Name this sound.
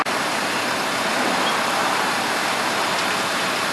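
telehandler engine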